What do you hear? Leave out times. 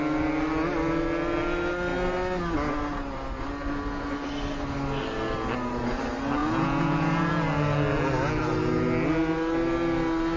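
Motorcycle engine under way, its pitch climbing through the revs and dropping sharply several times as the rider shifts gears, over a steady rush of wind.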